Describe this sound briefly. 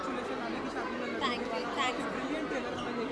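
Indistinct chatter of many people talking at once in a large hall.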